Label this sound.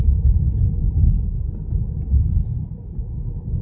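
car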